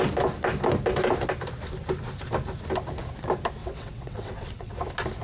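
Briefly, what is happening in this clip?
Small, quiet clicks and ticks of a nut driver turning out screws from a washer's plastic drain pump.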